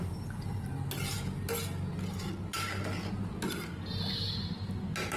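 A ladle stirring a watery mix of rice, moong dal and vegetables in an aluminium pressure cooker, with several short scrapes and knocks against the pot spread through the stirring.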